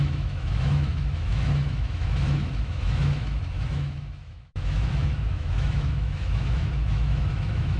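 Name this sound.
car engine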